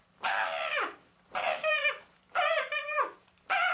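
A man shrieking in panic, four loud high-pitched yelps in a row, each one falling in pitch.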